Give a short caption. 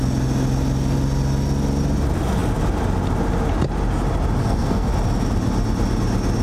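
BMW E30's engine heard from inside the cabin as the car pulls away and accelerates through the gears.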